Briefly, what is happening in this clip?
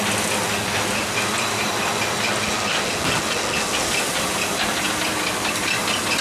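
Convey-All TC1020 portable belt conveyor running on its three-phase electric motor: a steady mechanical hum with the rush of the moving belt.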